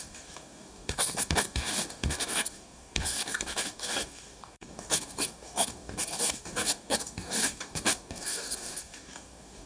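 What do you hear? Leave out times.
Pencil scratching on drawing paper, in runs of short strokes separated by brief pauses, as lines are sketched.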